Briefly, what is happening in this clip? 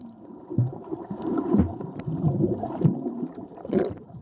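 Seawater sloshing and gurgling against a waterproof camera held at and just under the surface: muffled, irregular churning with small knocks.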